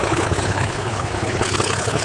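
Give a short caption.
British Rail Class 37 diesel-electric locomotives, with English Electric V12 engines, working a rail-head treatment train past at close range with the engines under load.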